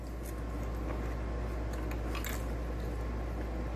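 Handling noise of a seat-cover strap being pulled and hooked onto the metal underside frame of a car seat: fabric rustling and a few faint clicks, the clearest about two and a half seconds in, over a steady low hum.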